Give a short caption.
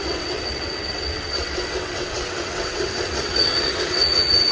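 Radio-controlled model construction machines running: small motors and gearing make a steady mechanical whirr.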